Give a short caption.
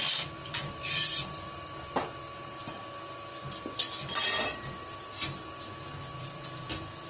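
Scattered metallic clinks and knocks of steel pieces being handled and struck during welding work on a steel fence.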